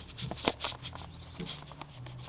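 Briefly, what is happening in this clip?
Handling noise from a small video camera being moved and set in place: a run of scrapes, clicks and knocks, with an on-off low hum beneath.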